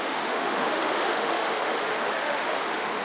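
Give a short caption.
Small ocean waves breaking and washing up a sandy beach.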